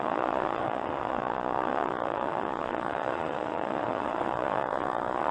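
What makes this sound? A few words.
helicopter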